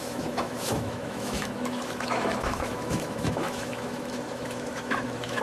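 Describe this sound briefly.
Thick, creamy chicken pie filling being stirred in an aluminium pot, with a few sharp knocks of the utensil against the pot.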